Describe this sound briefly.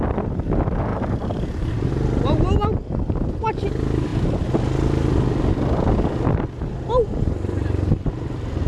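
ATV engine running steadily as the quad rides a bumpy dirt trail, with a constant rush of noise over it.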